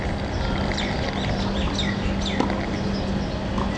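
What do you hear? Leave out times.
Outdoor ambience of a watching crowd: indistinct chatter, birds chirping and a few sharp knocks, over a low hum that comes and goes.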